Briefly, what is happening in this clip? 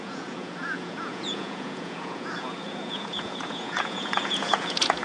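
Birds calling over a quiet outdoor background: a few short, separate chirps.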